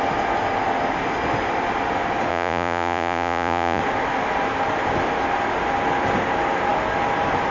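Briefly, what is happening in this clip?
Odakyu 9000 series electric train running between stations, heard from inside the car: a steady rumble of wheels on rail with a motor tone.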